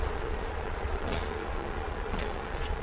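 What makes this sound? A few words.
passenger train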